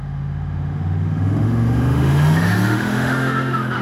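A turbocharged 8.1-litre big-block V8 in a Silverado pickup accelerating hard, its engine pitch rising for about two seconds and easing off near the end. The tyres squeal as it swings through a turn, starting about two seconds in.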